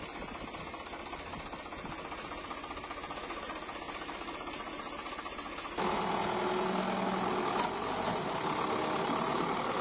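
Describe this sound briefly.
Tractor engine sound running at a steady idle-like chug.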